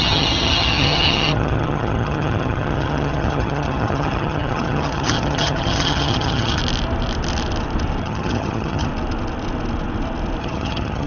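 Steady road and engine noise of a car cruising at highway speed, heard from inside the cabin, with a few light clicks about halfway through.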